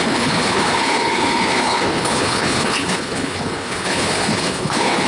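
Industrial sewing machine stitching denim, running with a steady motor whine, then stopping about one and a half seconds in. A few sharp clicks follow before it starts sewing again near the end.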